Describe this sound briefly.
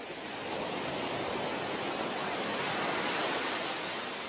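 Ocean surf breaking on a sandy beach.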